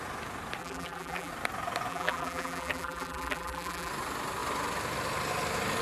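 Engine of a small decorated cab-over truck running at low speed as the truck rolls slowly past, growing gradually louder toward the end.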